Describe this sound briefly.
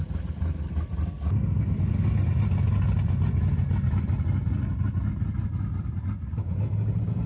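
A built truck's engine running hard through a full exhaust: a loud, continuous drone whose pitch climbs slowly.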